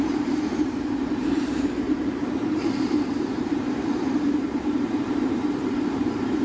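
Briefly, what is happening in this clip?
Air blower running with a steady hum, forcing air into a homemade waste-oil burner so that the newspaper starter fire inside flares with a steady rushing noise. No oil is being fed to it yet.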